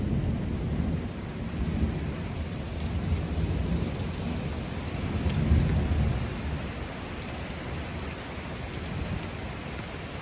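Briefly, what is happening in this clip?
Heavy thunderstorm rain pouring down steadily.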